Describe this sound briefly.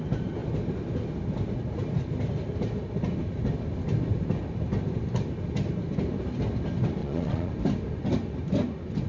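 Passenger train running, heard from the open doorway of a coach.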